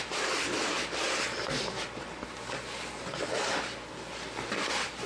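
Hands mixing and working flour tortilla dough in a plastic bowl: soft scraping, squishing strokes, a quick run of them at first, then a few more spaced out, with a short knock against the bowl about one and a half seconds in.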